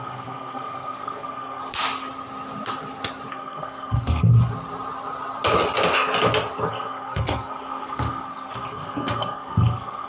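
Kitchen utensils and a wooden rolling board being handled while dough is shaped, giving irregular sharp knocks and clatter. The loudest is a heavier thump about four and a half seconds in, and there is a quick cluster just after it, all over a faint steady hum.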